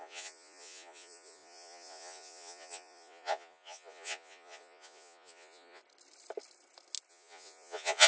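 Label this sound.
wooden pieces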